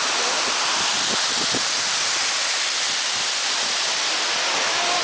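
Steady rush of a waterfall pouring down a rock face into a pool, an even roar of falling water.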